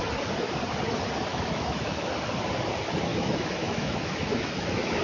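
Steady rushing roar of falling water from the Prenn waterfall, without a break.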